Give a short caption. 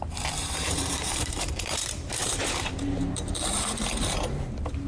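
Paver marking tool drawn across laid clay pavers, its metal bar and guide block scraping and knocking against the bricks in a string of uneven scrapes.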